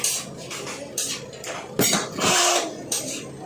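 Metal fork clinking and scraping against a ceramic plate of noodles in scattered sharp clicks, with one louder clatter about two-thirds of the way through as the fork is set down on the plate, followed by a short burst of noise.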